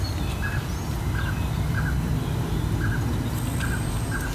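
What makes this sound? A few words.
bird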